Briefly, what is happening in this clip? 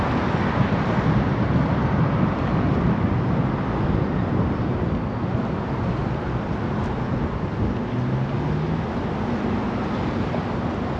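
Outdoor street ambience: a steady hiss of road traffic with the faint hum of passing vehicles.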